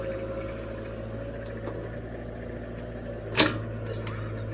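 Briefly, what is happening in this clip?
Diesel engine of a compact tracked excavator running steadily as it digs and loads soil, with a few sharp knocks from the bucket working.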